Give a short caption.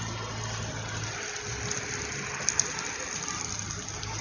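Light rain falling, an even hiss with fine pattering, over a steady low hum. A few sharp clicks cut through it.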